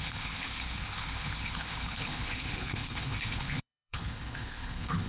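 Battered eggplant, green chilli and vegetable pakoras deep-frying in hot oil: a steady sizzle with scattered crackles. The sound cuts out briefly about four seconds in, then the sizzle resumes.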